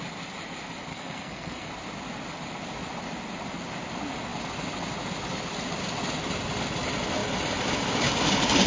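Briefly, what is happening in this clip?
Electric multiple-unit passenger train approaching out of a tunnel and running fast past the platform.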